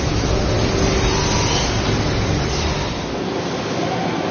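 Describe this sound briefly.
Mazak laser tube-cutting machine cutting steel tube: a steady, loud hiss.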